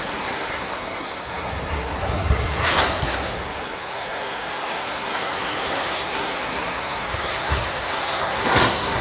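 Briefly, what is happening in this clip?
Sea waves washing against a rocky shore.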